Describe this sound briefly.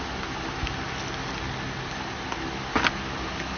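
Product packaging being handled: scattered taps, clicks and rustles of cardboard boxes, a watch box and a plastic bag.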